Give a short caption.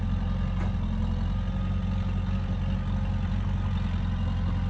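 Heavy diesel engine of earthmoving machinery running steadily with a deep, even hum.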